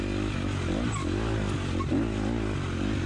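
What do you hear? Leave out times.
Dirt bike engine recorded by an onboard camera while the bike is raced, its note rising and falling constantly as the rider works the throttle and gears.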